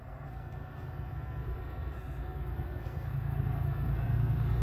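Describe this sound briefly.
An MBTA commuter rail train, hauled by a diesel locomotive, approaching and passing.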